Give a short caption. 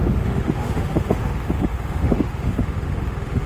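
Tractor engine running steadily during mung bean sowing, with wind rumbling on the microphone.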